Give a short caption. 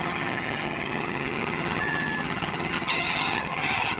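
Eicher 364 tractor's diesel engine running steadily under load, pulling a loaded trolley over soft ploughed ground.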